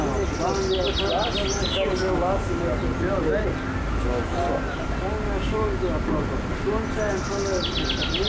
Bus Station, Nova Gorica, Slovenia - Birds and folk chatting
Recorded under a big tree in the main bus station near the Bus bar.
6 June 2017